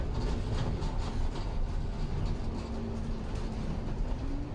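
Bus interior noise on the move: the low rumble of engine and tyres with the rattling of fittings in the cabin. A steady whine steps up in pitch near the end.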